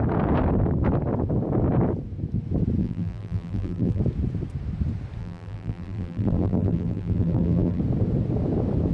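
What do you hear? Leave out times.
Wind buffeting the microphone in irregular surges.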